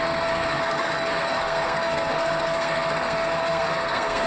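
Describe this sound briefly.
Electric sewing machine running at a steady speed, stitching a straight seam through outer fabric, lining and batting: an even whirr with a constant motor whine and no pauses.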